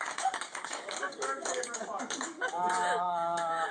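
A small group of people clapping, thinning out after about two seconds, with voices and laughter mixed in. Near the end a voice holds one long steady note.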